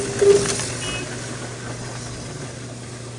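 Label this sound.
slot car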